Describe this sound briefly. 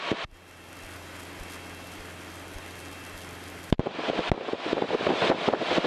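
Light aircraft radio and intercom audio.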